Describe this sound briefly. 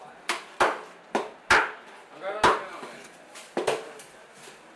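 Heavy cleaver-type knife chopping through tuna and striking the cutting board.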